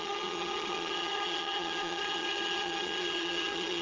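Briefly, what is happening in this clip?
Router spindle on a CNC gantry running steadily with a high whine, milling a pocket into a laminated panel.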